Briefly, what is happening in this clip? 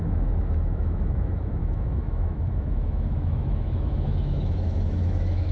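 Car driving at highway speed, heard inside the cabin: a steady low rumble of tyre and road noise.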